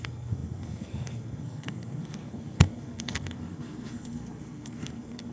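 Handling noise from the camera being picked up, turned and set back down: scattered light clicks and taps, with one sharper knock a little under two and a half seconds in, over a faint steady hum.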